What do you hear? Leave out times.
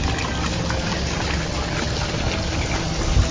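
Water from a small fountain spout splashing and trickling steadily into a concrete garden pond. A low rumble runs underneath.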